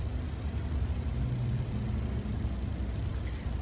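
A steady low background rumble with a faint hum in the middle, and no distinct sound event.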